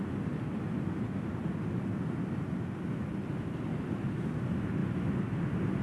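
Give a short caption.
Surf breaking on a sandy beach: a steady low rushing of waves that swells slightly and eases without ever dropping away.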